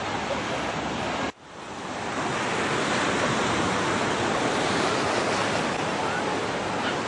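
Ocean surf breaking and washing in the shallows, with wind on the microphone. About one and a half seconds in, the sound cuts out abruptly and fades back up over about a second.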